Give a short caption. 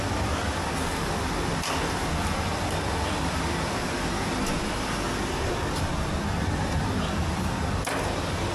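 A steady low machine rumble.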